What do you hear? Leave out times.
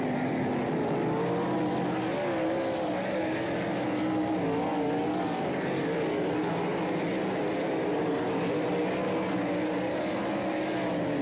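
Winged sprint car engines running on the track, several at once, loud and unbroken, their pitches wavering up and down.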